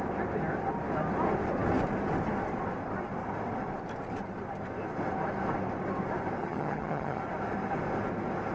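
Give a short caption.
Steady engine drone and road noise heard inside a truck cab cruising at highway speed.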